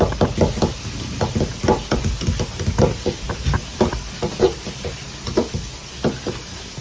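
A metal fork clinking and scraping against a ceramic mug as it mashes softened butter with garlic salt: irregular clicks and knocks, several a second.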